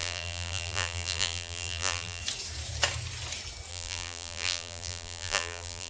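Scattered light clicks and taps of people eating by hand from steel plates, over a low steady rumble.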